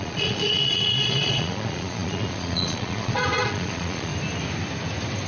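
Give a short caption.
Street traffic with vehicle horns honking.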